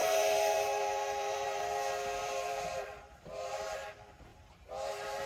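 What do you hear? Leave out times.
Steam locomotive whistle (ex-Great Western No. 60) blowing a long, multi-tone blast that fades as the engine pulls away.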